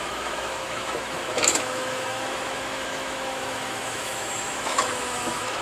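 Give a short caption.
Jarcrac Dual tracked forwarder running steadily, its engine and hydraulics giving an even hum with a held whine.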